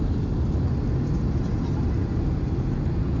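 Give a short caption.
Steady low rumble of a Boeing 767's engines and rushing air, heard from inside the passenger cabin on final approach.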